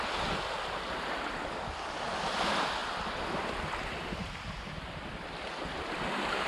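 Small waves washing onto a pebble beach, swelling about two seconds in and again near the end, over a low rumble of wind buffeting the microphone.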